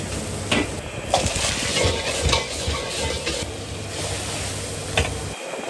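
Stir-frying in a wok over a fierce gas burner: a steady sizzle and burner roar with several sharp metal clanks of the spatula and ladle against the wok. Near the end the low roar drops away, leaving a lighter sizzle.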